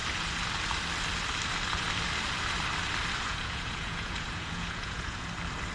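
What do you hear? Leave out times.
Steady splashing of fountain water jets, an even rain-like hiss with a low rumble underneath.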